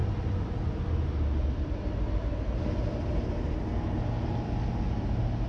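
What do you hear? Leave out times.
Steady low rumble of road traffic on an outdoor petrol station forecourt.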